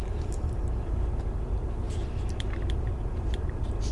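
Steady low rumble of a car heard from inside the cabin, with a few faint clicks and ticks over it.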